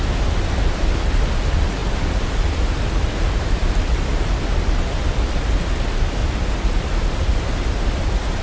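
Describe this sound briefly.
Whitewater river rapids rushing steadily over boulders below a cascade: a dense, even wash of water noise with a deep rumble underneath.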